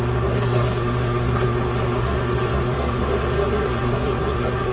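Steady electrical hum with a constant mid-pitched tone over a low drone.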